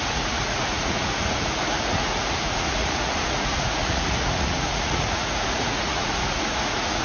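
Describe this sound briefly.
Water pouring over the edge of a weir, a steady, even rush with no breaks.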